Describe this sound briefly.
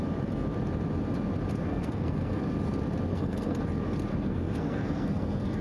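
Cabin noise of an Airbus A320-214 on final approach, heard from a window seat: the steady rumble of airflow and its CFM56-5B engines.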